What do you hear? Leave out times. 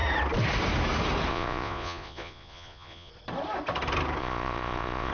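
Tractor engine sound running steadily under a toy tractor, broken by a few short squeaky calls that rise and fall.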